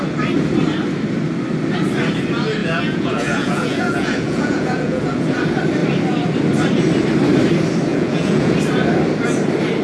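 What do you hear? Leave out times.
Inside a WMATA Kawasaki 7000-series Metro railcar running through a tunnel: the steady rumble of wheels on rail.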